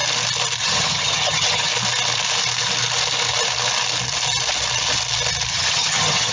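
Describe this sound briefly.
Hands scrunching and rubbing soapy lather through long wet hair, a steady fine crackling and squishing that runs on without a break.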